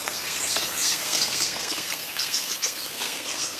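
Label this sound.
birds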